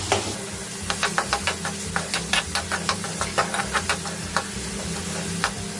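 Steel spoon scraping and clicking against a metal kadai as chopped onions are stirred in hot oil, with a steady sizzle of the onions frying on a low flame. The clicks come about three or four a second, thickest through the middle and thinning near the end.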